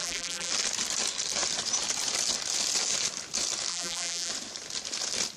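Gift wrapping crinkling and tearing as a present is unwrapped by hand, with one louder rip a little past two-thirds of the way through.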